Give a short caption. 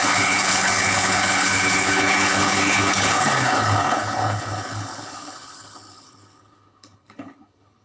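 Electric mixer grinder grinding coconut and cashew nuts with a little water into a paste.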